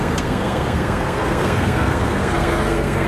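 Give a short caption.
Steady road traffic noise from cars and buses moving through a busy city square.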